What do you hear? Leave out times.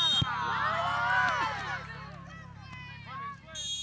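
High-pitched voices of players calling and shouting across a football pitch.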